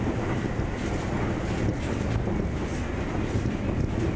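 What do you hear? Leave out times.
Electric commuter train of the JR Yokosuka Line heard from inside the car while running at speed: a steady rumble of wheels on rail with rhythmic clickety-clack.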